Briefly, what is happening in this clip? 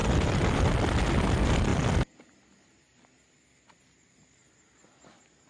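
Heavy wind buffeting on the microphone mixed with road noise from riding motorcycles.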